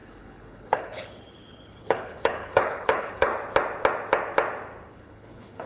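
Chef's knife slicing a carrot on a plastic cutting board: two separate cuts, then a quick even run of about nine chops, roughly three or four a second, and one last cut near the end.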